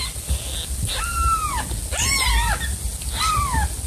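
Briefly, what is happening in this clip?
Newborn kittens mewing: a series of short, high-pitched mews, each rising and falling in pitch.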